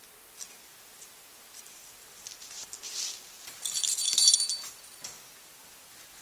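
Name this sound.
toy ball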